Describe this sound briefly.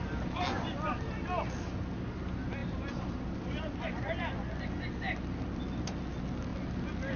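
Scattered distant shouts and calls from soccer players and spectators across the field, over a steady low background rumble. The calls get louder and come in a cluster late in the stretch.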